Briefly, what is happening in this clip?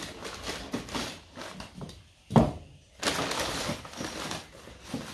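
Brown paper bag rustling and crinkling as it is handled, in two stretches, with one sharp knock between them.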